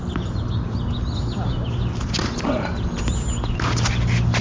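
Tennis ball hit with racquets three times in a rally, sharp pops a little over a second apart, the first and last loudest.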